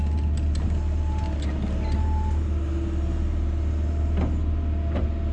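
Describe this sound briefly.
Kobelco SK160 excavator running steadily while digging out a septic tank hole, its engine hum continuous. Its hydraulics whine on and off.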